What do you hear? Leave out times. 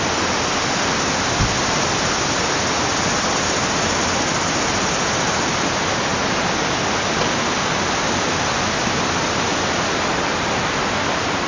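A river rushing steadily, with a faint knock or two.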